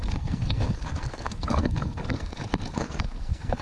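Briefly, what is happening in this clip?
Mountain bike rattling down a rocky trail: tyres crunching over loose stones, with frequent irregular knocks and clatter from the frame, chain and suspension under a steady low rumble.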